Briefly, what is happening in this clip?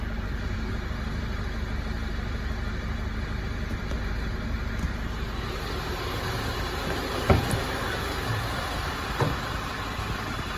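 Nissan Navara D23's YS23DDT 2.3-litre single-turbo four-cylinder diesel running at idle.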